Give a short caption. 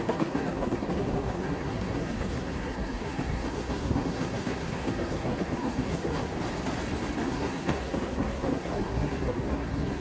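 Freight train of tank cars and refrigerated boxcars rolling past close by: a steady rumble of steel wheels with rapid clicking as the wheels cross rail joints.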